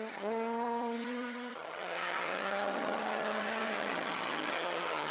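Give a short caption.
Rally car engines at full throttle on a tarmac stage. The note climbs through quick upshifts, drops under braking and downshifts, and climbs again.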